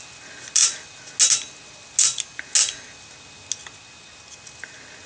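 Metal parts of a Beretta U22 Neos .22 pistol clicking and scraping in the hands as it is screwed back together: four short, sharp clicks in the first three seconds, then a couple of faint ticks.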